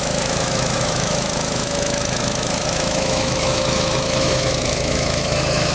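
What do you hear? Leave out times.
Single-cylinder four-stroke Loncin 352 cc engine of a DAKR Panter FD3 ECO walk-behind tractor running steadily, driving an M121 twin-rotor mulcher through grass.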